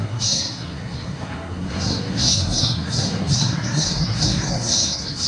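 Small birds chirping: short high chirps repeating two or three times a second, thickening into quick stepped notes near the end.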